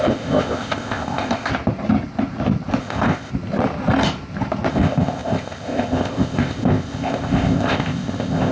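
Scissors cutting and tearing along the packing-tape seam of a cardboard shipping box: a run of irregular snips, crackles and scrapes, the sharpest a little past three and a half seconds in.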